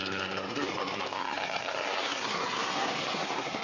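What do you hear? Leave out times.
Light helicopter flying low and passing overhead: rapid rotor chopping over its engine whine.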